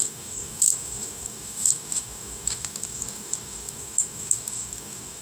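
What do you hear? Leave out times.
Small sharp snaps and clicks, irregularly spaced, of thin 3D-printed support struts being cut and broken away from small model parts.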